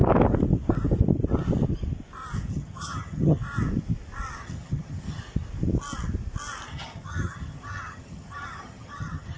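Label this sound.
crow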